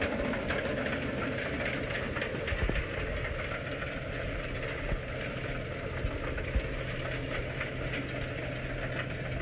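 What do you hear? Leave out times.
John Deere 8295R tractor's diesel engine running under load as it pulls a KMC 6-36 peanut digger-inverter through dry, hard ground, with the inverter's continuous rattling and clattering of chains, steel and soil.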